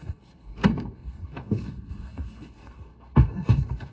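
A series of knocks and thumps from things being handled, the loudest about a second in and a quick cluster of three about three and a half seconds in.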